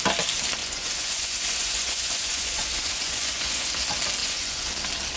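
Sausages and vegetable skewers sizzling on a hot electric table grill, a steady hiss.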